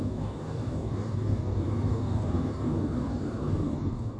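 Honda Transalp 650's V-twin engine running at low speed as the motorcycle rolls across a ferry's vehicle deck and pulls up, a steady low hum that eases off near the end.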